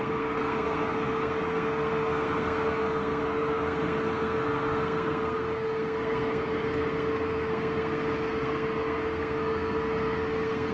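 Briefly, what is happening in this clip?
Tractor engine running steadily at constant revs with a strong, unchanging whine.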